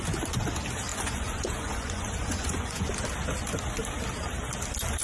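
Rain falling steadily on a wet wooden deck, with scattered drips and small taps.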